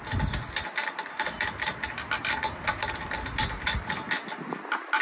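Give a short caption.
Quick, irregular metallic clicking from a car wheel's lug nut being turned off by hand with a small tool. The clicks come close together, like typing.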